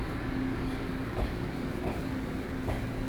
Taoyuan Station, Taoyuan City - soundwalk
From the lobby to the station platform, Sony PCM D50 + Soundman OKM II